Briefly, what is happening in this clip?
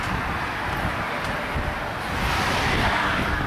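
Wind buffeting the microphone: an uneven low rumble over a steady outdoor hiss.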